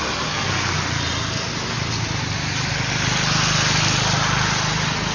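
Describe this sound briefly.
Passing motor traffic: a steady low engine hum throughout, with vehicles going by that swell up and fade.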